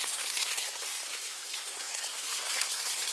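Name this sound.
running water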